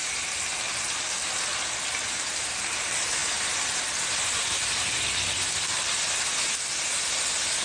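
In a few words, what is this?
frying fish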